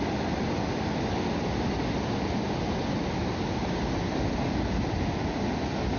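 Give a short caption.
Steady wash of ocean surf, low waves breaking and spreading over shallow water.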